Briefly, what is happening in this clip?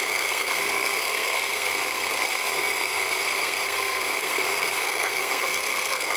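Home-built vertical milling head running, its endmill cutting scrap aluminium.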